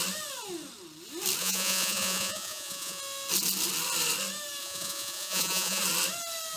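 Power checkering machine running, its drive whining steadily, with a gritty hiss each time the spinning cutter wheel is drawn along a line in the wood: three cutting passes of about a second each, the whine settling between them. The whine dips in pitch and recovers about half a second in. These are test lines cut in scrap wood for setting the lines-per-inch spacing.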